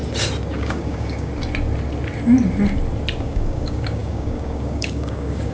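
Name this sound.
cutlery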